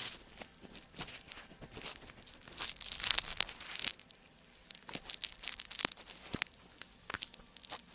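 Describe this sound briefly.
Foam lather squished and rubbed by hand over a binaural microphone's ears, close to the mic, with a dense irregular crackle of bubbles popping.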